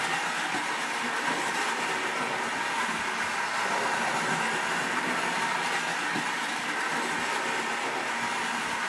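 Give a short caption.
Battery-powered Distler H0 toy train running on its metal track, its small electric motor and wheels making a steady running noise.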